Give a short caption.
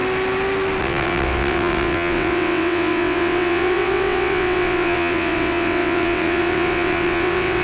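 A racing quadcopter's four Emax RS2205 2600kV brushless motors and 5-inch propellers whine steadily in flight, with a constant rush of wind, as heard from the onboard camera.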